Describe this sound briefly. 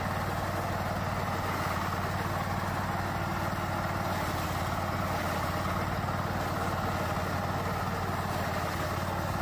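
Small engine of a walk-behind corn harvester running steadily under load as the machine moves along a row of standing corn, a constant drone with a low hum.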